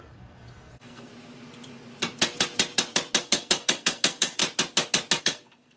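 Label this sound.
hammer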